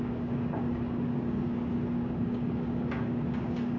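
A steady machine hum with a low tone, under a few brief scratches and rustles of a crayon coloring on a hand-held sheet of paper, most of them near the end.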